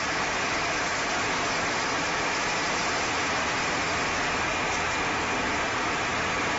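Ural 4320 fire engine's diesel running steadily under load to drive the fire pump, with the steady hiss of the roof monitor's water jet.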